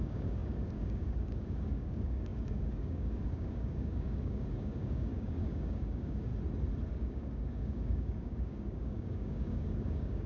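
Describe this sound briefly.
Steady wind buffeting the microphone over the running noise of a vehicle travelling along a road.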